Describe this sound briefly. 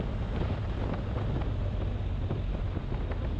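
Wind buffeting the action camera's microphone over the steady low running of a BMW R1250GS's boxer-twin engine, with scattered clicks from the tyres on a gravel track.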